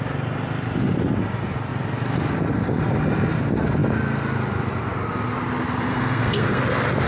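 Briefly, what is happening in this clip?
Motorcycle engine running steadily at low revs.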